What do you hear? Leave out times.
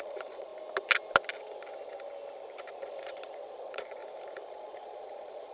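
Scattered light clicks and knocks of plastic housing parts and a screwdriver as an electric chainsaw is reassembled by hand.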